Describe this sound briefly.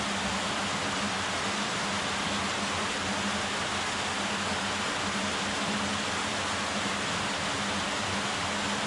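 Sewer water cascading down a stepped channel inside a brick sewer tunnel: a loud, steady rushing that does not change.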